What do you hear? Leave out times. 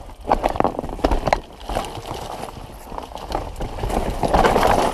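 Mountain bike riding over a wet, rocky trail: knocks, rattles and tyre noise throughout.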